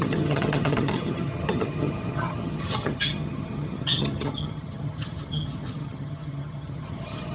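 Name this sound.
birds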